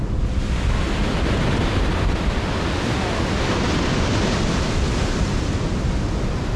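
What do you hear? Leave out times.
Ocean surf breaking and washing up a sandy beach.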